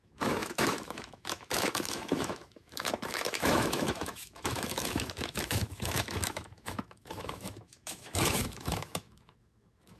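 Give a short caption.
Foil-lined tempura seaweed snack bag crinkling as it is handled and opened, in irregular rustling bursts with short pauses.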